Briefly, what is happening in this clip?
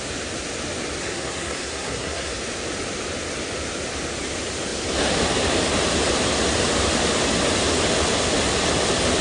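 Rocky jungle stream and small waterfall rushing, a steady noise of tumbling water.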